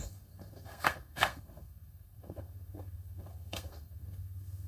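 Canik hard plastic pistol case handled and its latches unsnapped: a few sharp plastic clicks and knocks, the loudest just at the start and two more about a second in, over a low steady hum.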